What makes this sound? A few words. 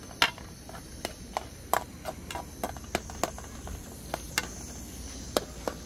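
clicks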